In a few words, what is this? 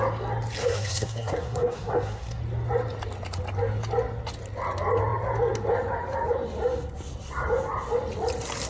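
hose water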